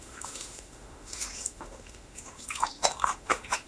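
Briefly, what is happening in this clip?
Close-miked eating sounds: biting and chewing food, with many irregular sharp mouth clicks and smacks.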